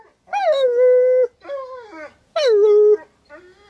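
German Shepherd howling: three drawn-out calls, the first and last held on a steady pitch, the middle one shorter.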